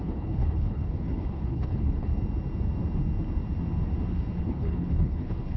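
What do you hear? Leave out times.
Steady rumble of narrow-gauge railway carriages running along the track, with wind buffeting the microphone held out of the carriage window.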